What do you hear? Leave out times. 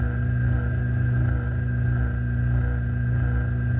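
Quadcopter's electric motors and propellers running in flight, heard from the onboard camera: a steady high whine over a strong low hum, with frequent short crackles throughout.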